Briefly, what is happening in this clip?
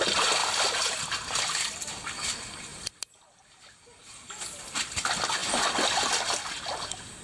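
White tiger splashing in a shallow pool, its water sloshing and splattering.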